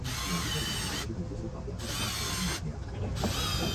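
Cordless impact driver run in three short bursts of under a second each, driving screws to fasten a speaker into a door pod.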